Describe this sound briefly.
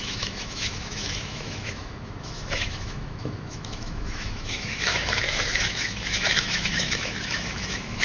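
Paper towel rustling and scrunching as it is folded and rubbed over a disassembled plastic vape pod to wipe it clean.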